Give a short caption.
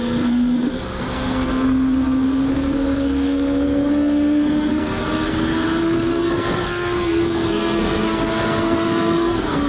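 Kawasaki ZX-6R inline-four engine running hard at high revs, its pitch climbing and falling repeatedly with throttle through the bends.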